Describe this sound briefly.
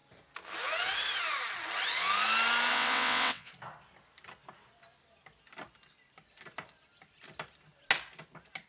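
Electric drill working into wooden slats on a steel barrel top.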